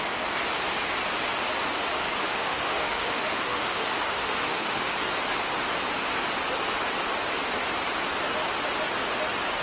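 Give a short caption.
Heavy water of the Iguazu Falls cascades falling and churning.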